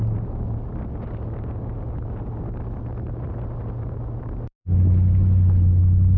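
A GMC Yukon Denali driving on a dirt trail, heard from a camera mounted on the outside of the vehicle: a steady low hum with tyre and wind noise. The sound cuts out for a moment about four and a half seconds in and comes back louder.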